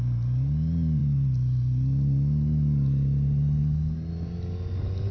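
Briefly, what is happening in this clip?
Motorcycle engine under way.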